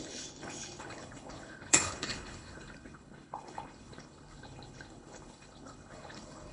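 A metal ladle stirring a thick curry gravy in a steel pan, with wet, sloppy stirring sounds. The ladle clinks sharply against the pan about one and a half seconds in, and a couple of lighter taps follow a little later.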